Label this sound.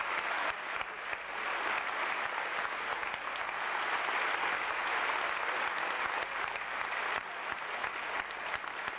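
applause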